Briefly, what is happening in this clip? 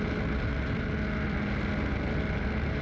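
Race car engine running hard, heard from inside the cockpit, loud and continuous.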